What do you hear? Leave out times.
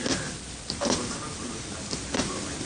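Punch needle (magic needle) stabbing through embroidery fabric.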